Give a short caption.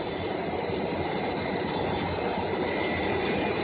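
HDPE geomembrane extrusion line running in the factory: a loud, steady machinery drone with several constant high-pitched whines over it.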